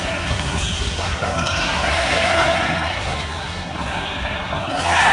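Basketball being dribbled on a hardwood gym floor during a game, with players' shouts and calls, all echoing in a large hall.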